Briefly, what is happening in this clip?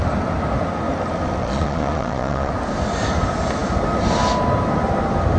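Class 66 diesel-electric locomotive approaching at low speed, its two-stroke V12 engine giving a steady, continuous rumble.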